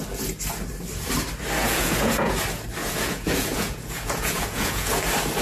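Rustling, rubbing and scraping of packing being handled: hands working along a polystyrene foam insert in a cardboard box to pull items out, with scattered small knocks. It starts about half a second in.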